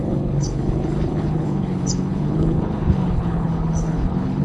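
A motor's steady low hum, with a short high chirp repeating about every second and a half.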